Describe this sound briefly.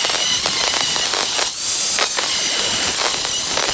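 Angle grinder with a thin cut-off disc cutting a steel tube clamped in a vise, a steady hissing screech. It cuts in spells.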